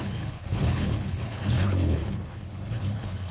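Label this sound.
car engine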